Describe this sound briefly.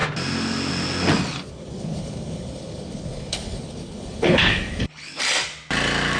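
Power tools working steel in a series of short separate bursts cut together, with grinding that throws sparks.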